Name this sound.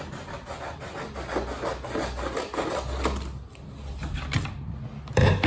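scissors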